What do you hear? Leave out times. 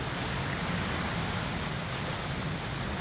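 Waves washing on the shore, mixed with wind buffeting the microphone.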